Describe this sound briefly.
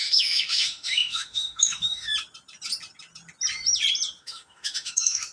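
Caged birds in a mixed aviary of lovebirds, Java sparrows, mynas and parakeets chirping and chattering in bouts of rapid, high calls.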